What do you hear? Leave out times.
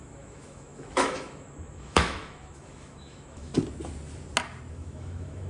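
A few sharp knocks and clunks from a fridge door and containers being handled.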